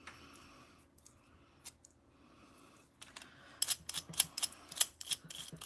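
Soft paper rustling, then from about four seconds in a quick run of sharp, crisp clicks and crackles as tiny scraps are poked out of a die-cut paper butterfly with a small hand tool.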